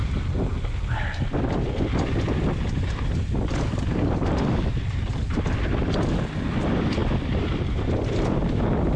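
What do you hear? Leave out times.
Wind rushing over the microphone of a mountain biker's camera on a fast dirt-trail descent, with the tyres rolling over dirt and frequent rattles and clicks from the bike.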